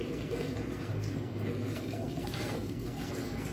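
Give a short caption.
A tap running steadily into a basin, its stream splashing over a wet cat being washed under it.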